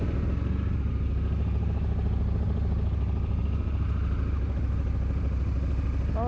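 Motorcycle engine idling steadily with a low, even rumble, with a man's voice cutting in briefly near the end.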